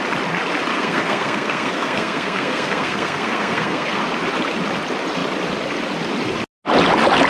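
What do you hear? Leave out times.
Stream water running steadily over rocks, an even rushing sound.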